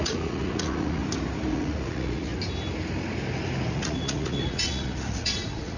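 Sharp metal clinks of a T-handle socket wrench working the mounting bolts of a Honda Activa 6G scooter's exhaust silencer, several in the second half, over a steady low rumble.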